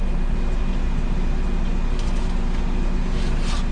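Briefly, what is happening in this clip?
MAN Lion's City NL283 city bus's six-cylinder diesel idling, heard from the driver's cab as a steady low hum with a faint high whine and a few sharp clicks.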